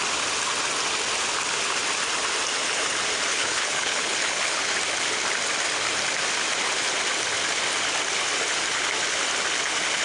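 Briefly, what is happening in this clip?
Steady bubbling and splashing of a goldfish show tank's aeration: air bubbling up from an airstone and water streams pouring into the surface.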